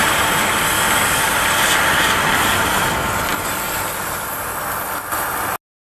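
Gas torch flame hissing steadily against the steel of an ice-plant tank during repair work; the sound cuts off suddenly about six seconds in.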